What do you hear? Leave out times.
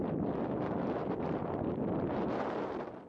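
Wind buffeting the microphone outdoors.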